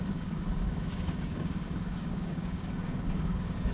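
Small fishing boat's engine idling with a steady low rumble, and one sharp knock right at the start.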